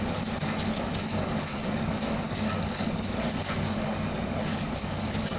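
Marker pen writing by hand on paper: a run of faint, quick scratching strokes over a steady low hum.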